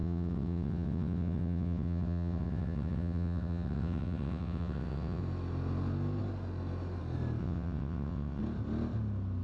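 Polaris Sportsman 850 XP ATV's twin-cylinder engine running steadily under way on a trail. It eases off about six seconds in, and its pitch wavers near the end.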